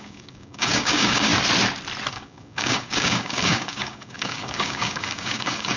Sound effects > Objects / House appliances
Plastic bottle small amount of water, open close cap,pickup, shake light/medium/hard, slide, squeeze
Opening plastic bottle cap, shaking it medium/light/hard, delayed shake, spinning lower half, squeeze, sliding on fabric(mousepad). Recorded from 10-30cm away from the microphone(slide motion) with a XLR MV7.
bottle, pickup, plastic, plastic-bottle, shake, slide, water